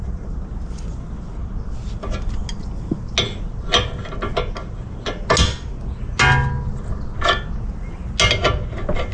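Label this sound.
hand tools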